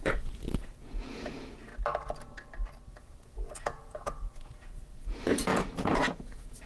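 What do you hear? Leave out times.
Metal hand tools being handled at a guitar body while a ground wire is fixed around a screw.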